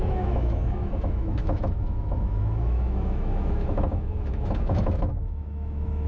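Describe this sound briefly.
Bobcat T650 compact track loader's diesel engine running under load, heard from inside the cab, with the machine rattling and clanking as it travels with a loaded bucket.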